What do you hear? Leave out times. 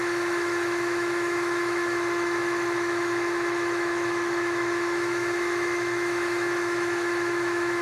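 Shop vac running steadily with a constant high whine as its hose nozzle sucks up a pile of sawdust through a Dust Deputy cyclone.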